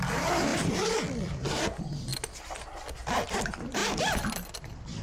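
Zipper on a soft fabric dog crate's mesh door being drawn shut in a few long rasping pulls.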